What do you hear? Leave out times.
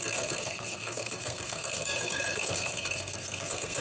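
Wire whisk beating egg yolks and olive oil in a glass bowl, its wires ticking rapidly and evenly against the glass as the oil is whisked in to emulsify into mayonnaise.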